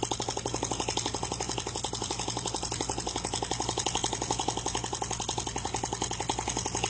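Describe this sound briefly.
Miniature single-cylinder four-stroke model engine running.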